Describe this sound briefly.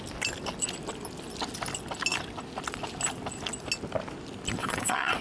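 Metal bracelets and rings jingling and clicking as bare hands tear apart cooked meat on a steel plate.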